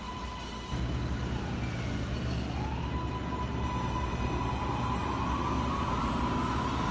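MARTA rapid-transit train running through an underground station: a low rumble of the cars on the track, with a steady electric motor whine that dips in pitch and climbs back one and a half to two and a half seconds in, then rises slowly near the end as the train gathers speed. The rumble gets suddenly louder about half a second in.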